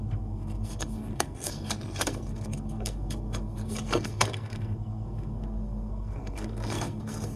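Handling noise from a football boot turned in the hands: irregular rustling, scraping and light clicks, with a sharper click about four seconds in, over a steady low hum.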